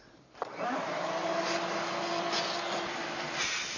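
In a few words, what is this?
shop vacuum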